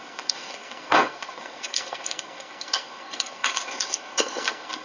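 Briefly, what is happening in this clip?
Steel needle-nose pliers picking and scraping at a chrome-plated metal bar as an old foil label is peeled off: irregular small metallic clicks and short scrapes.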